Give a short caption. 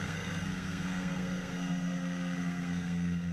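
Engine and pusher propeller of a flexwing microlight flying boat droning steadily in flight, with wind rushing over the microphone.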